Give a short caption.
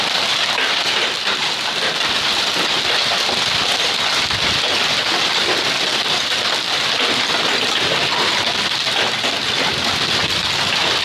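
Heavy hail mixed with rain falling steadily: a dense, loud hiss made of countless small hailstone impacts pattering on the ground, foliage and the water of a swimming pool.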